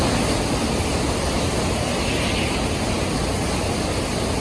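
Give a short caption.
Tokaido Shinkansen trains passing at high speed on the viaduct overhead.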